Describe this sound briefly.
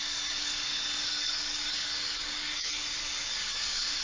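Electric drill running steadily, spinning a buffing pad to polish a plastic motorcycle windscreen.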